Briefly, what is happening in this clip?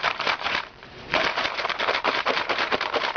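Paintballs, many of them broken and coated in paint, clattering and rattling inside a ViewLoader Rotor paintball hopper that is being shaken hard by hand.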